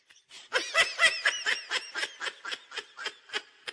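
Laughter: a rapid run of short 'ha-ha' pulses, about four a second, starting about half a second in.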